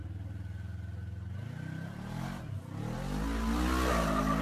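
Side-by-side UTV engine pulling under load up a steep rock chute: it runs steadily at first, the pitch wavers and dips, then it revs up and gets louder about three seconds in.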